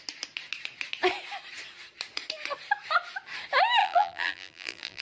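A person laughing and giggling in short bursts, with a couple of high, arching squeaky calls about three to four seconds in.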